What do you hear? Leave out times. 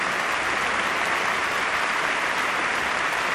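Concert audience applauding: dense, steady clapping that neither builds nor dies away.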